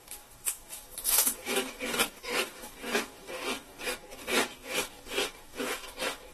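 A person chewing a crunchy pork rind sandwiched between cheese crisps, with a steady run of crunches about three a second that grow louder about one and a half seconds in.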